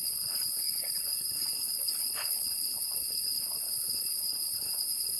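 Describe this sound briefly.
Steady, loud, high-pitched drone of tropical forest insects such as cicadas, a shrill buzzing whine that holds without a break.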